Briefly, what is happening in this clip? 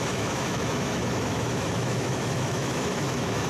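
Loaded flat wagons of a long freight train rolling slowly past close by: a steady rumble and rattle of wheels on the rails, with a faint high squeal of wheels.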